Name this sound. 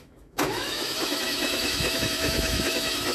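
starter motor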